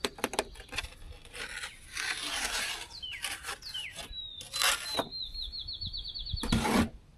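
Rubbing and scraping from hand work on the block wall, with a few clicks near the start and louder scrapes or knocks about five and seven seconds in. A songbird gives two falling chirps and then a fast, high trill behind it.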